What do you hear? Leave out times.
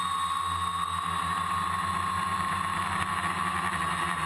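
Electric motors and propellers of a multirotor camera drone in flight, heard up close from its onboard camera: a steady whine over a lower hum, the pitch wavering slightly as the motors change speed.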